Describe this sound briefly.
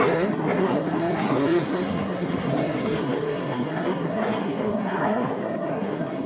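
V8 engines of NASCAR Cup Series stock cars running at a steady, moderate pace, giving a continuous drone whose pitch drifts slowly up and down with no hard revving.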